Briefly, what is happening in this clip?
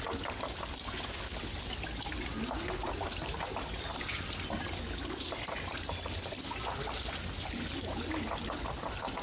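Water spilling and splashing off a turning water wheel: a steady trickling and pouring with many small, quick splashes.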